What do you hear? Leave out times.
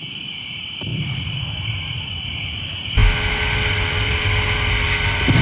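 Motorboat under way: engine rumble with wind and water noise and a steady high hum.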